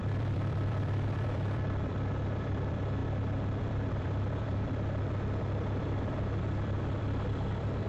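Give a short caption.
Eurocopter AS350 B3 helicopter in flight, heard from inside the cabin.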